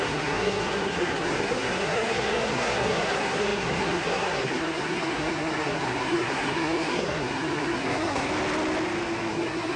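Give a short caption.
Hubsan H501SS quadcopter's brushless motors and propellers running in flight, heard from a camera on the drone itself: a steady whine whose pitch wavers up and down with throttle, over a rush of air noise.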